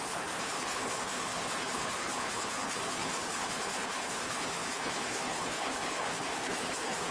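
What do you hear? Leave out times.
Log sawmill machine running steadily while its spiked feed rollers drive a pine log through the saw, giving a continuous loud mechanical noise.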